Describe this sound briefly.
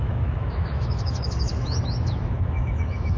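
Small birds chirping in quick high-pitched trills, over and over, above a steady low rumble of outdoor noise.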